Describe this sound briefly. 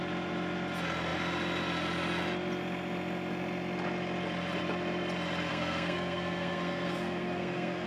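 John Deere 1025R's three-cylinder diesel engine running steadily at wide open throttle while the 260B backhoe is worked through its digging strokes.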